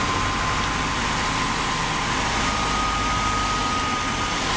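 Cessna 172 engine and propeller running steadily, heard from inside the cockpit with steady rushing airflow noise. A thin high whine holds throughout, with a second slightly higher tone joining for about two seconds midway.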